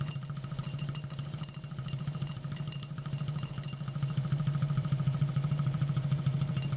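Half-scale Boldon triple-expansion model steam engine running under steam on its first trial. It runs steadily with a fast, even pulsing beat and light, regular ticking clatter from its moving parts.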